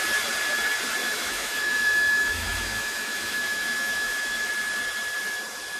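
A 2200-watt hair dryer blowing steadily: a rush of air with a thin high motor whine, growing a little quieter near the end. It is heating a phone's back glass to soften the adhesive beneath it.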